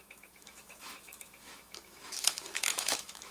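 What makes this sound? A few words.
snack wrapper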